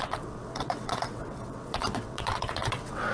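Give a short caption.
Keys on a computer keyboard being typed in several quick runs of clicks as a word is entered.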